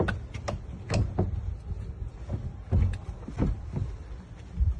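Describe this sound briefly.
Electro-hydraulic breaching tool's small electric motor running as its jaws force a wooden door away from the frame at the lock, with irregular cracks and knocks from the door and frame under the strain.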